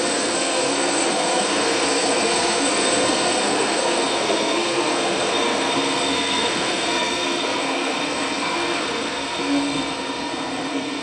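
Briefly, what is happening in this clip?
Airbus A300B4-605R twin jet engines running at taxi power: a steady rumble with high whining tones.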